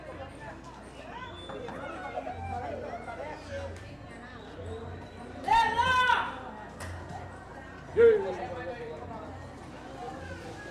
Santiago de Cuba, walking down calle Gallo